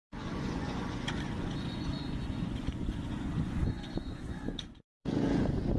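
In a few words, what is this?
ambient rumble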